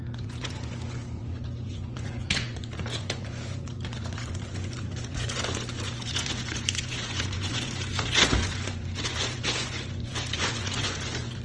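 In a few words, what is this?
plastic bag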